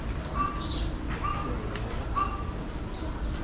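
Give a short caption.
Steady high-pitched insect shrilling.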